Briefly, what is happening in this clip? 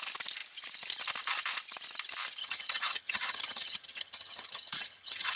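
Hand-cranked slip roll turning as a steel strip is rolled into a curve: a steady run of small metallic clicks and rattles from the rollers and gears, with a few sharper metal knocks.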